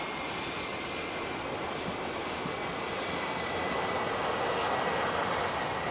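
Jet airliner engines running at taxi power: a steady rushing noise with a thin, high, even whine through it, growing slightly louder in the second half.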